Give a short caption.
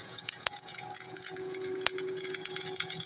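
Stick (rod-electrode) arc welding on a steel shaft: the arc crackles and sizzles steadily, with scattered sharp pops.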